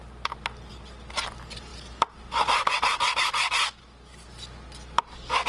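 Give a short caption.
A wooden box panel is rubbed quickly back and forth on a sanding board, sanding off the leftover stubs of the CNC holding tabs.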